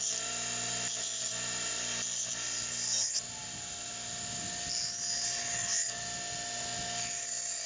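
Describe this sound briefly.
Electric grinder running with a steady motor hum while a hardened carbon-steel knife tang is pressed on and off against the spinning stone wheel, giving repeated bursts of harsh grinding as grooves are cut into the tang.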